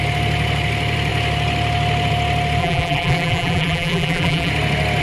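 A boat's engine running steadily underway: an even low drone with a steady whining tone over it and a hiss of water and air.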